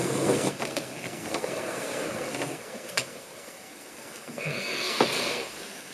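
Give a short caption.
Model railway train running on sectional track.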